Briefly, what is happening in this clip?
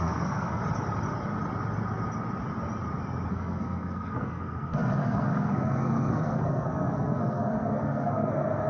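Road traffic passing close by: truck and motorcycle engines running over tyre and road noise.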